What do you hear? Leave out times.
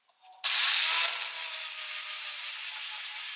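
Harbor Freight 4.5-inch angle grinder grinding the edge of a steel lawn mower blade, a steady high grating whine.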